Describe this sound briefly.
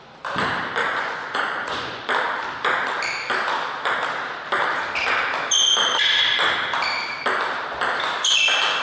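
Table tennis ball in a long rally.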